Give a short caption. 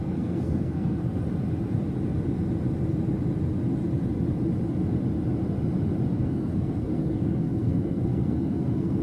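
Steady low rumble of a jet airliner's engines and rushing air, heard inside the passenger cabin.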